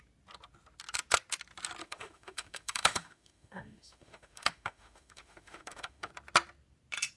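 Lego bricks and plates clicking and clattering as pieces are lifted off a brick-built model and handled: a run of sharp plastic clicks, busiest in the first half, then a few single louder clicks.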